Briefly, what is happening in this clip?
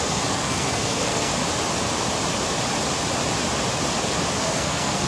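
Water rushing steadily over a stream's small waterfall cascades and rock ledges.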